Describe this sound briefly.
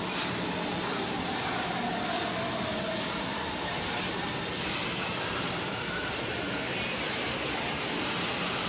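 São Paulo Metro trains.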